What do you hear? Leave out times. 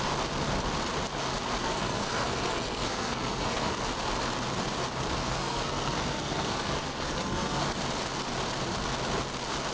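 Heavy rain falling steadily on a car's roof and windshield, heard from inside the cabin, with a low steady hum underneath.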